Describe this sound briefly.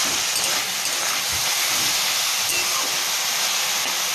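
Chopped bathua greens and flat beans sizzling in hot oil in a metal kadai: a steady hiss, with a few light clicks of the spatula against the pan as they are stirred.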